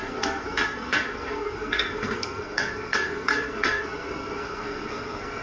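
Hand hammer striking a red-hot iron bar on an anvil, drawing the metal out: two runs of quick blows, about three a second, each with a short ring, stopping about three and a half seconds in.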